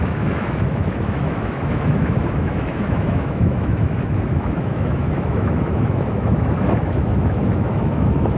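Steady low rumble of a tow boat's motor running, mixed with wind buffeting the camcorder microphone.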